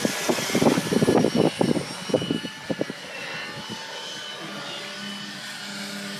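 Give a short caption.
Stingray variable-pitch 3D quadcopter flying aerobatics.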